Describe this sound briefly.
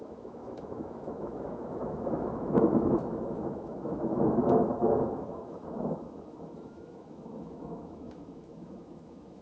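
Thunder.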